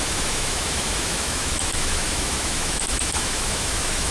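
Computer mouse clicking: a double click, then about a second later four quick clicks, over a steady background hiss.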